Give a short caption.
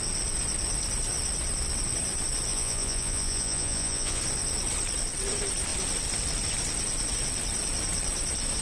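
Steady high-pitched insect drone, two constant tones held throughout.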